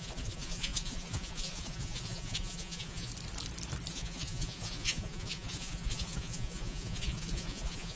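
Rain falling, with many irregular drop ticks over a steady hiss and a low rumble underneath.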